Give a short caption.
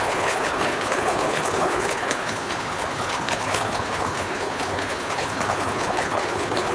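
Fleischmann HO-scale BR 39 model steam locomotive and its coaches running on the track: a steady running noise from the electric motor and the wheels on the rails, with small clicks throughout.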